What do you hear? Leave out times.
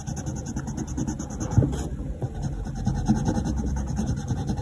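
Pencil scratching on paper, faint, in quick back-and-forth strokes as a drawn eye is shaded in.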